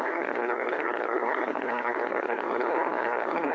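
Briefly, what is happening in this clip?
AM radio static and hiss from a weak, distant station.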